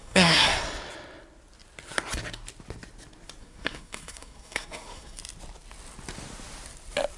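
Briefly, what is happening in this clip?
The glued-in drop-in midsole of a Nike Kobe 7 being pried and peeled out of the shoe: scattered small creaks and ticks as the foam and glue give.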